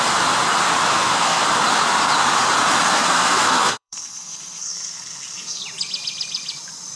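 A loud, steady noise, like road traffic, cuts off abruptly a little over halfway through. After it, a small bird gives a couple of thin high notes and then a quick run of about seven short notes, over a faint steady insect buzz.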